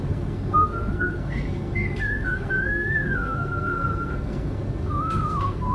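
A person whistling a tune. Single clear notes begin about a second in, step upward, slide through a longer wavering phrase, and end with a short phrase near the end.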